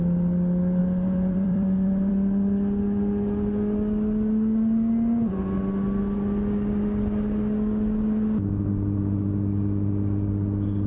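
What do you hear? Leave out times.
Suzuki GSX-R1000R's inline-four engine running at steady highway speed.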